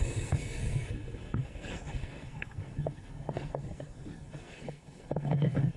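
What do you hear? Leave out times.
Underwater scuba diver's breathing through a regulator: long rumbling bursts of exhaled bubbles that come and go, with short hisses of inhalation in between.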